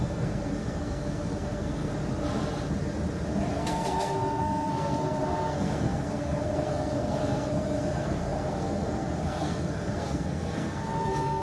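Kawasaki Heavy Industries C151 metro train running between stations, heard from inside the car: a steady rumble of wheels and running gear on the track. A steady high tone comes in twice, each time for about two seconds.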